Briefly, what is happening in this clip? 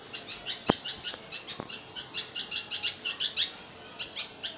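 Small birds chirping continually in quick high runs of notes.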